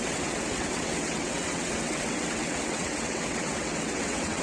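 Steady rush of falling water from a small waterfall: an even, unbroken hiss with no let-up.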